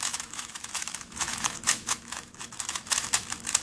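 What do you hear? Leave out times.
GAN 354 M magnetic 3x3 speedcube being turned fast by hand: rapid runs of plastic clicking and clacking as the layers turn, broken by a few short pauses. The cube is still dry and loose, with no lube in it yet.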